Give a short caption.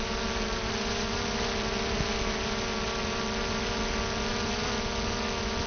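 DJI Mavic quadcopter's electric motors and propellers whining steadily in flight, the pitch wavering slightly as the motor speeds change, with a low wind rumble underneath.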